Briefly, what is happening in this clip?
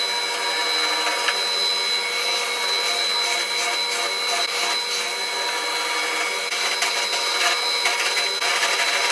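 Electric drill mounted horizontally as a slot mortiser, its 12 mm bit running with a steady whine while a wooden rail is pushed against it and slid along to cut a slot mortise, with a rough rasping of the bit chewing wood.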